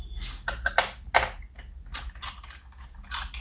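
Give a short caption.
Irregular clicks and taps of a small screwdriver working the screws out of an Acer Aspire E15 laptop's plastic bottom panel, with the plastic case knocking under the hands.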